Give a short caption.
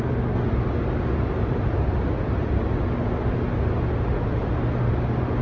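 Hydroelectric generators running in the dam's powerhouse: a loud, steady machine hum with a constant low drone over a dense rumbling noise.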